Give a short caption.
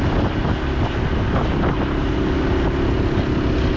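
Honda Super Cub C125's 125 cc single-cylinder four-stroke engine and exhaust running under way, its note shifting in pitch several times, with wind noise on the microphone.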